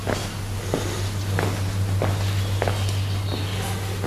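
Footsteps of a person walking on stone paving, an even pace of about one step every 0.6 seconds, over a steady low hum.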